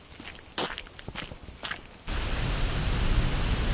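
A few footsteps on a sandy quarry track. About halfway through, they give way suddenly to a steady, louder rushing noise with a deep rumble.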